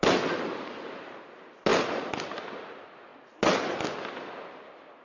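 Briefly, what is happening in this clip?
Jonathans Fireworks 'Showtime' 284-shot compound cake firing.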